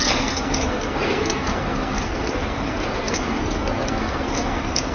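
Fingers pressing and flattening soft, sticky dough in the palm, making scattered small clicks and ticks, with light clinks of metal bangles, over a steady low background noise.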